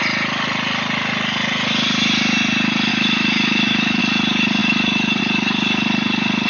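Whizzer motorbike's single-cylinder four-stroke engine idling steadily with the bike at a standstill, running through its prototype automatic clutch. A faint steady high whine joins about two seconds in, as the engine gets slightly louder.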